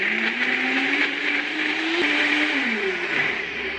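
Nutribullet Rx blender running, crushing frozen berries in coconut milk. The motor's pitch climbs steadily for over two seconds, then falls away near the end.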